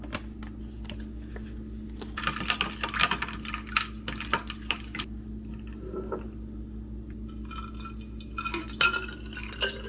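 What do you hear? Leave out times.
Tea poured from a measuring jug into a glass bottle over ice, the pitch of the pour rising as the bottle fills, among clinks and knocks of glassware and kitchen things; a steady low hum underneath.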